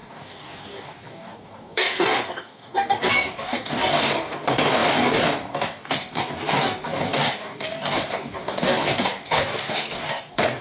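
Dishes and cutlery clattering in a stainless steel sink as they are washed by hand. It is quiet for about the first two seconds, then a fast, unbroken run of clinks and knocks begins and carries on.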